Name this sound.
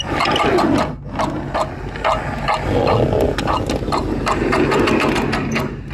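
model train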